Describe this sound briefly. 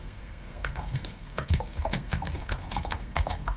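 Computer keyboard typing: runs of fast, irregular keystrokes with a few short pauses between them.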